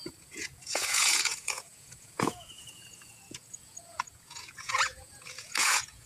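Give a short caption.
Coconut husks being pried open and torn off on a pointed husking stake.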